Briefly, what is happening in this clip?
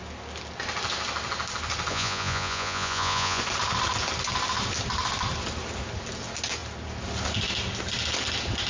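Airsoft electric guns firing rapid full-auto bursts.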